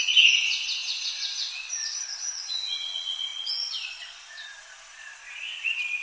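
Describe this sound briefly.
Songbirds singing: overlapping phrases of quick trills, chirps and short whistles that come and go in bursts.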